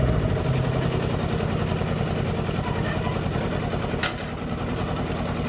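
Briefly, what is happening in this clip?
Onboard engine of a 7¼-inch gauge Class 47 diesel-outline miniature locomotive idling steadily.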